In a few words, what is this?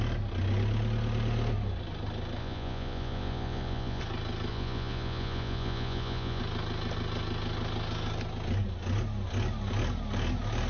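tractor engine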